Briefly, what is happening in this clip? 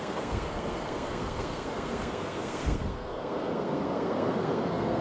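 Shallow river flowing fast over a stony riffle: a steady rushing of water.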